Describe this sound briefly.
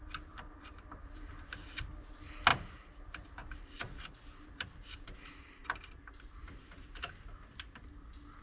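Small irregular clicks and scrapes of a screwdriver and a copper wire being worked at a circuit breaker's terminal screw as the wire is seated and the screw tightened.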